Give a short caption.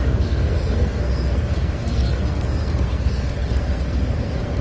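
Steady city street traffic rumble.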